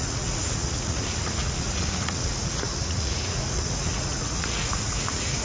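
Steady high-pitched insect chorus, with a few faint crackles and ticks of dry leaf litter as a baby macaque moves over it.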